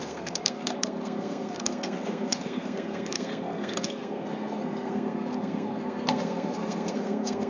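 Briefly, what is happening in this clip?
Scissors cutting through the paper cone of a loudspeaker around its voice coil.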